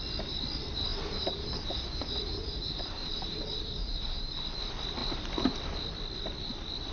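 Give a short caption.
Crickets chirping in a steady, fast-pulsing trill at two slightly different pitches.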